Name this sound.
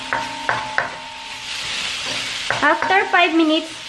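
stirring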